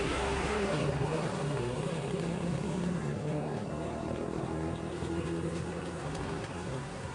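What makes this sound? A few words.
combine harvester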